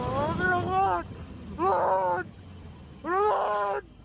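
A person's voice calling out in three drawn-out, wavering cries with no clear words: a long one, then two shorter ones.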